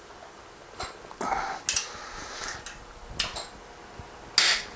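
Steel hand tools clinking and knocking as a torque wrench and a socket ratchet are handled and fitted onto the flywheel nut: a handful of separate short metallic knocks, the loudest near the end.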